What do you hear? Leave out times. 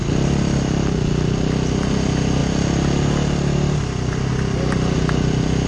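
KTM enduro motorcycle engine running at low revs as the bike rolls slowly along, the revs shifting a little a few times.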